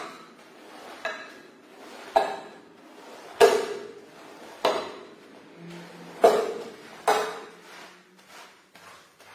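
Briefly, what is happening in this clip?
A squeegee scraping soapy water out of a wet shag rug.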